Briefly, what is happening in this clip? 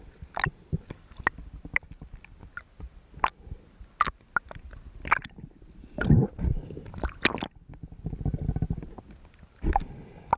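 Water sloshing and gurgling around a camera at and just under the water's surface, with many sharp clicks and pops.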